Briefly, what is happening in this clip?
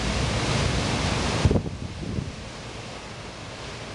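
Storm surf crashing heavily on the beach, mixed with strong wind buffeting the microphone.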